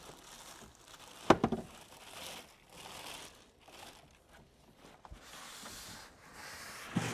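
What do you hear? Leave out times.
Plastic packaging bag crinkling and cardboard carton rustling as a sewing machine is lifted out of its box.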